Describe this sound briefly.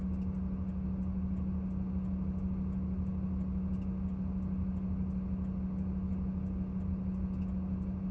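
Vehicle engine idling with a steady, unchanging hum while stopped in heavy traffic.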